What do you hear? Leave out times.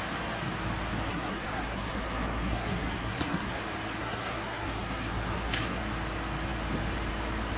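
Boom lift's engine running steadily.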